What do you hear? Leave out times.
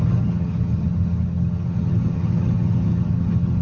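Steady deep drone inside an Airbus A380's cabin while it stands at the gate.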